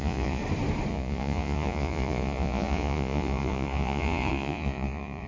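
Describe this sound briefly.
Indian Railways passenger coaches rolling past close by, a loud rumble with a rapid clatter of wheels on the rails.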